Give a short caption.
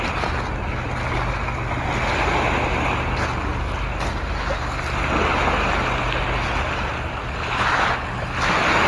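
Lake waves washing in over a pebble shore in repeated surges.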